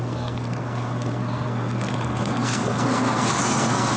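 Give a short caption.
A hand-held blade trimming a thin black sheet on a cutting mat: soft scraping and small clicks.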